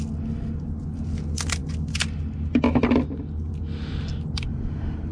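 Scissors snipping through a lobster tail's shell with a few sharp cuts, then a brief clatter of quick knocks about two and a half seconds in, the loudest sound, as the scissors are set down on a plastic lid. A steady low rumble runs underneath.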